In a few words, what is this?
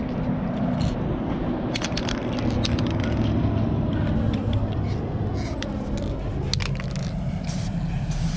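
spray can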